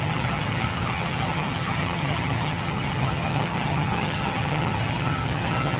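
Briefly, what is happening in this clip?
Large band sawmill headrig running steadily as a log is sawn on its carriage: a constant low machine hum under an even rush of saw and motor noise.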